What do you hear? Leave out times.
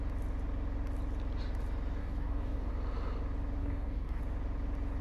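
A steady low mechanical hum that stays at one pitch and level throughout.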